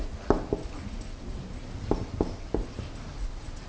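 Marker pen writing on a whiteboard: a string of short, sharp squeaks and taps as letters are stroked out, in two clusters with a pause between.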